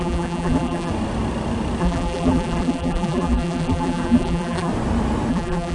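Room tone of a quiet classroom: a steady low hum with no speech, and a faint click about five seconds in.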